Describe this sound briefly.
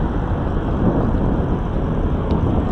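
Wind buffeting the microphone of a camera riding along a sidewalk, a steady low rumble.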